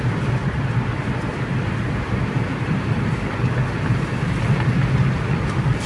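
Car driving at a steady speed, heard from inside the cabin: a steady low engine and road rumble.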